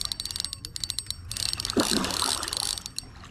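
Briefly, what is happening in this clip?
Spinning reel's drag ratcheting in fast clicks as a hooked hybrid bass pulls line off, coming in several bursts with brief pauses between them.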